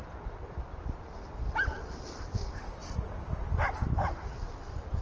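A dog barking three short times: once about two seconds in, then twice in quick succession near four seconds, over a low steady rumble.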